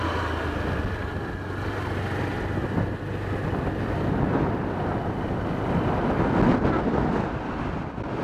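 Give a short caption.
Motorcycle running along at road speed, recorded from an onboard camera, with wind noise over the microphone.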